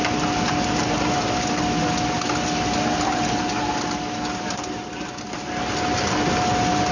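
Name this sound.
conveyor machinery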